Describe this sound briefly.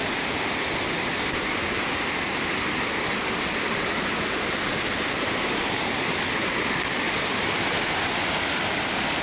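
Waterfall pouring down a rock face: a steady rush of falling water that grows gradually louder as the spray and plunge come closer.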